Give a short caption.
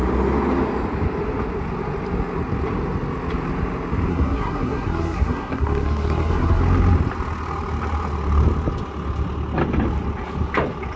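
JCB 3DX Super backhoe loader's four-cylinder diesel engine running under load, its pitch rising and falling repeatedly as the machine drives and lifts a full bucket of sand.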